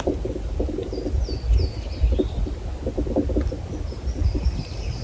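Wild birds chirping in spring woodland, with a handful of short, falling high notes about a second in. Underneath runs a low rumble with scattered soft thumps and rustling.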